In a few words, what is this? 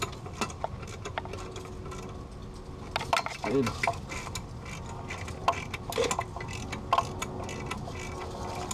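ratchet wrench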